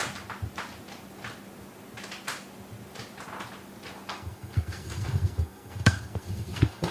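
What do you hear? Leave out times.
A kitten clambering over a mini greenhouse's clear plastic cover and frame: crinkling and rustling of the plastic with scattered clicks and knocks.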